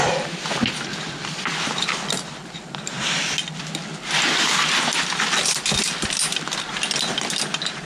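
Metal climbing gear clinking and scraping against rock in scattered sharp clicks, with a short vocal sound at the very start and a stretch of rustling noise about halfway through.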